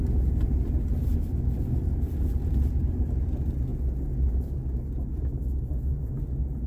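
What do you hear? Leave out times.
Steady low rumble of a car driving, engine and tyre noise.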